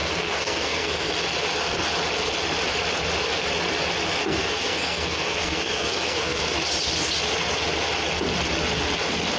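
Broth with mushrooms and sliced meat simmering in a wok: a steady bubbling hiss, with a couple of light knocks.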